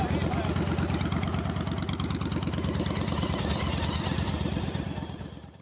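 Motorcycle engines running at low speed as the bikes ride slowly past, a steady rapid pulsing that fades out near the end.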